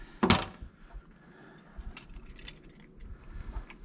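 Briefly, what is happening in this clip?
Ryobi cordless drill running against a metal rain gutter: several short bursts.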